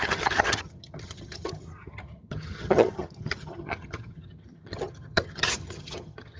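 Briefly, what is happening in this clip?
Clear plastic shrink wrap being torn off a trading card box and crumpled in the hands: an irregular crackling and crinkling that comes and goes in short spells.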